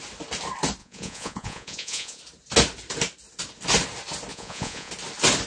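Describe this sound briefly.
Cardboard shipping box being cut and pulled open: scraping and ripping of packing tape and cardboard, with several sharp knocks as the box is turned and its flaps pushed back.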